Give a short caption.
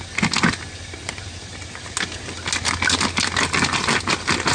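Plastic Ziploc bag crinkling as it is handled.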